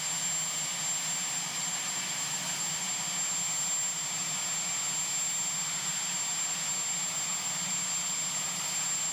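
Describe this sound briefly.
Sikorsky VH-3D Sea King (Marine One) turbine helicopter running on the ground: a steady turbine whine with a high whistle over a low hum.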